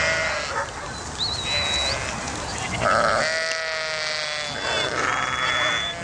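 A flock of sheep bleating, several animals calling one after another, with one long, loud bleat about halfway through.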